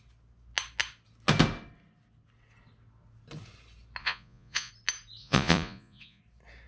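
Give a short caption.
Steel parts of a Mini Spares molybdenum cross-pin differential knocking and clinking as the case is handled and its thrust block is adjusted so the cross pin will slide in. About nine sharp knocks come at irregular intervals, some with a short metallic ring.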